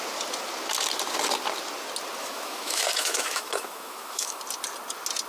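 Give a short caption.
Metal utensils and pots clinking and scraping against a stainless steel salad bowl, with salad leaves rustling, in short irregular bursts.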